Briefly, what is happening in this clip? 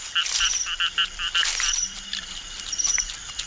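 Night jungle chorus of frogs calling in short, repeated high chirps.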